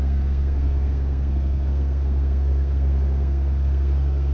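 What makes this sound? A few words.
aircraft engine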